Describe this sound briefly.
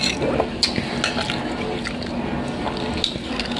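A metal fork clinking against a ceramic plate several times, in short sharp clinks, while picking up stir-fried noodles and broccoli.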